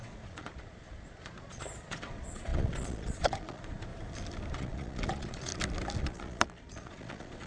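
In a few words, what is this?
wind and rain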